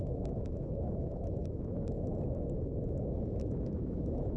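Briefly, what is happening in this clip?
Steady, loud wind rushing over a GoPro's microphone while skiing downhill at speed.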